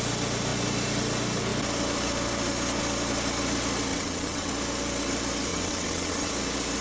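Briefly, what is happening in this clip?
Homemade band sawmill running steadily, its band blade cutting lengthwise through a large squared log.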